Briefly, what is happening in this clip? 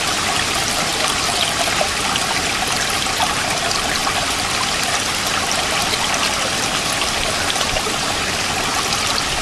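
Shallow rocky stream trickling over stones: a faint, steady rush of running water with light splashing.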